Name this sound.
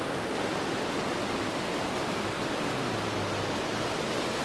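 waterfall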